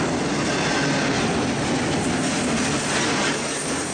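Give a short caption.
CSX intermodal freight train's double-stack container cars passing close at speed: a steady, unbroken rumble and clatter of steel wheels on the rails.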